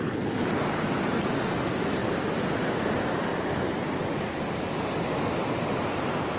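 Ocean surf washing onto a beach: a steady rushing noise with no break.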